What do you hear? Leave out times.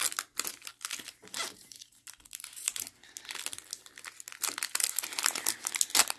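Foil wrapper of a Pokémon card booster pack crinkling and tearing as it is ripped open by hand.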